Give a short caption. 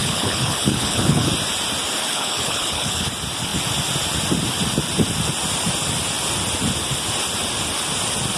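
Waterfall rushing steadily, a continuous hiss of falling and splashing water.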